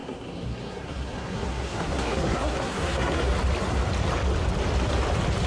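Outdoor wind noise: a steady rush with low buffeting of wind on the microphone, getting louder about two seconds in.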